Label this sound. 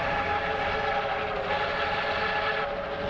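steam whistle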